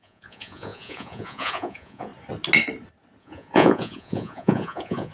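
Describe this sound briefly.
Close-up eating sounds: irregular chewing and wet mouth smacks.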